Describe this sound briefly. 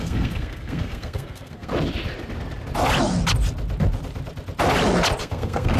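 Battle gunfire from a war film: rifles and machine guns firing in ragged volleys.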